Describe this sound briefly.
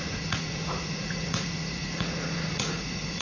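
Fingertip flicks striking the head of a wooden match coated with toy cap-gun cap powder.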